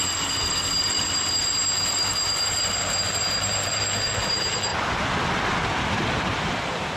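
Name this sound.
surf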